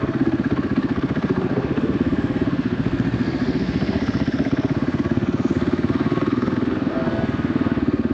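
Single-cylinder 450 rally motorcycle engine running steadily as the bike is ridden slowly, heard from on the bike.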